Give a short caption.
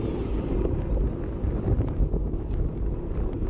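Wind buffeting a bicycle-mounted action camera's microphone at racing speed: a loud, steady low rumble.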